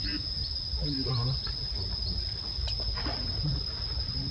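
Insects trilling steadily at one high pitch, with small chirps repeating along it.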